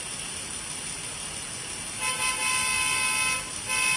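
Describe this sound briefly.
Uhlenbrock sound decoder in an H0 model of a Dodge Weapon-based railcar, played through the model's small speaker.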